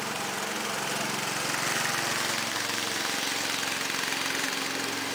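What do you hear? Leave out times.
Cub Cadet 127 garden tractor's single-cylinder Kohler engine running steadily while mowing, with the 48-inch mower deck's blades engaged.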